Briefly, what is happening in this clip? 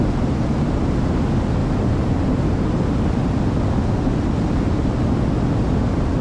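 Steady cabin noise of the Diamond DA62's twin turbo-diesel engines running at cruise power, with airflow, a dull even drone with no change in pitch.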